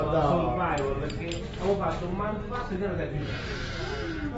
Rome, Viale di Trastevere - 'Caffe' Arabo' bar
(binaural recording)
vigorous conversations of customers and staff of a small cafe. sounds of making coffee, washing dishes, running TV, people dropping by, making quick order, having their shot of coffee, paying, thanking and leaving. all withing a split of a second.